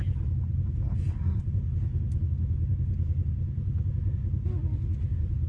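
Side-by-side UTV engine idling with a steady low rumble, the vehicle standing still on the trail.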